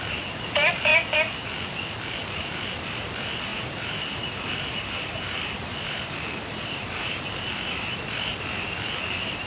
茅埔坑溼地, 南投縣埔里鎮桃米里 - Frogs chirping
Frogs chirping, Insects sounds, The sound of water streams, Wetland
Zoom H2n MS+ XY